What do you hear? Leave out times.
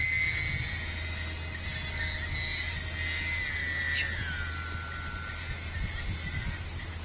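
Electric motor and propeller of a foam RC model seaplane flying overhead.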